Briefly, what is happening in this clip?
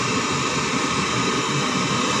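Hand-held gas brazing torch burning with a steady hiss while brazing a service nipple onto a refrigerator compressor's process tube.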